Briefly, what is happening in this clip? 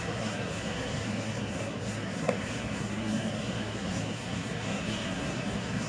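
Boeing 777 turbofan engines running at low taxi thrust: a steady hum with a faint high whine that neither rises nor falls.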